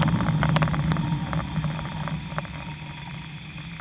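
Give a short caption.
Wind buffeting a bicycle camera's microphone while riding, a loud steady rush with a low hum.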